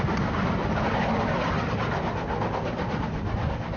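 Steam locomotive working a passenger train away, its exhaust beating in a quick, steady rhythm of several beats a second.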